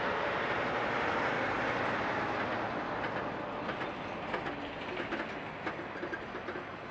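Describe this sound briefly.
Diesel semi truck with an empty-sounding dry van trailer driving slowly past.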